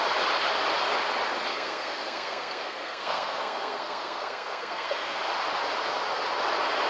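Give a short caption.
Small ocean waves breaking and washing up a sandy beach.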